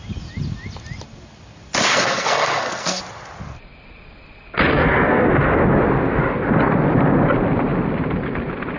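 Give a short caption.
12-gauge shotgun firing steel slugs.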